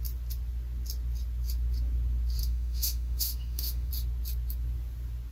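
Merkur Futur double-edge safety razor cutting the hairs on a lathered face and neck: a dozen or so short, faint scraping strokes at an uneven pace, over a steady low hum.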